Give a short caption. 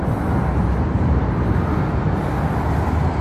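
Steady low rumble of wind and vehicle noise, with a faint engine-like drone rising and falling in the low end.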